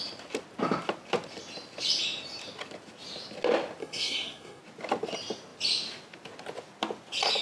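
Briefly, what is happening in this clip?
Scattered clicks, taps and rustling scrapes of hands working with tools and parts while a scooter battery is being swapped.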